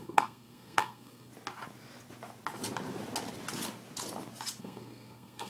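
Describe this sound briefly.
Hard plastic ring-shaped cat toy clicking and knocking as a Westie puppy noses, pushes and tips it over.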